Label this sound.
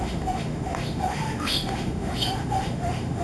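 guinea pig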